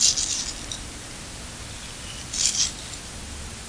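Fine salt sprinkled onto creamed butter in a glass bowl: two brief, faint grainy patters, one at the start and one about two and a half seconds in.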